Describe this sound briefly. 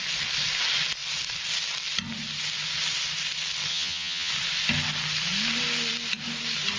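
Raw ground beef sizzling on a hot plough-disc griddle (disco de arado) over a wood fire, a steady frying hiss, while a perforated metal skimmer stirs and breaks up the meat against the disc.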